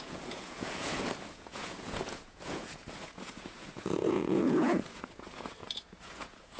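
Nylon backpack being handled, its fabric rustling, with a zipper pulled hard about four seconds in, the loudest sound, lasting about a second.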